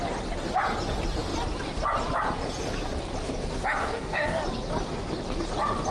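A dog barking faintly: about seven short barks at uneven intervals.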